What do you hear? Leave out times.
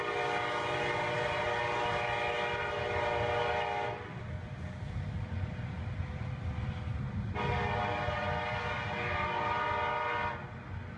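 Freight locomotive's multi-chime air horn sounding long blasts at a grade crossing.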